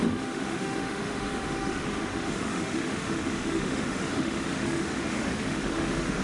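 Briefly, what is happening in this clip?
Fertagus Class 3500 double-deck electric multiple unit pulling out of the station.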